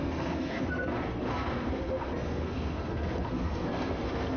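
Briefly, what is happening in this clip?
Inside a streetcar bought from Toronto as it runs along the track: a steady, loud rumble of the wheels on the rails and the car's running gear, heard from within the cabin.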